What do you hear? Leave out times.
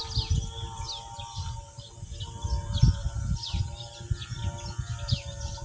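Small birds chirping outdoors: many short, high, down-slurred calls scattered through, over a steady background hum and an uneven low rumble.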